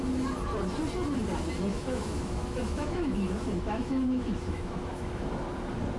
Soundscapes > Urban
Announcement to passengers that sitting on the floor on the train is not permitted. This is the light urban train system in Guadalajara, México.
soundscape, urban, Announcement, field-recording, train, Guadalajara